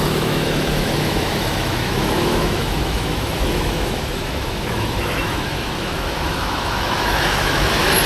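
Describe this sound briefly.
Road traffic noise from cars and motorcycles close by, heard from a moving bicycle.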